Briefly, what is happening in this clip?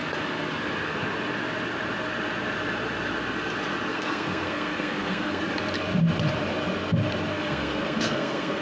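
A metal spatula stirring and scraping in a steel kadai of curry over a steady sizzling hiss.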